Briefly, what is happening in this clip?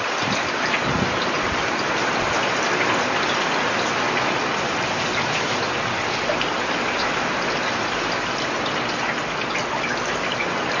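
Heavy rain falling steadily.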